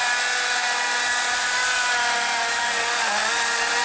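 Ryobi 14-inch 40-volt battery chainsaw running with a steady high whine, its pitch sagging briefly about three seconds in. The chain is mounted backwards, so the saw rubs and burns the wood instead of cutting it.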